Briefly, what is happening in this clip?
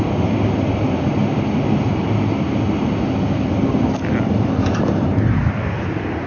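Steady low rumble of outdoor urban background noise.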